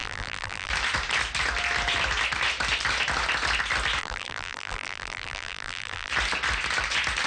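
Studio audience applauding, a dense, steady clapping that holds through the whole stretch.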